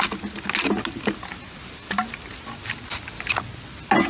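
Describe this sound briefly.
Handling a plastic squeeze pouch of stream water and bottles on a wooden camp table: irregular crinkles, rustles and small clicks of plastic and caps.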